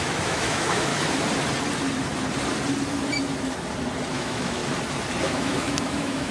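Steady rush of wind and water aboard a small sailing yacht under way, with a faint low hum for a couple of seconds in the first half.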